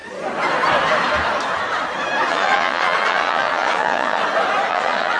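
Laugh track of a crowd laughing together, swelling over the first second and then holding steady and loud.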